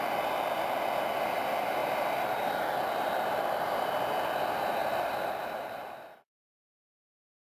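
Handheld blow dryer blowing steadily over a nail to dry the top coat over a water decal. It fades and cuts off about six and a half seconds in.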